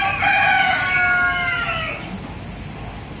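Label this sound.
rooster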